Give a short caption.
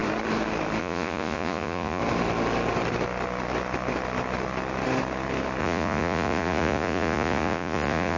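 O.S. 40 model aircraft engine spinning the propeller of an RC plane in flight, heard close up from on board.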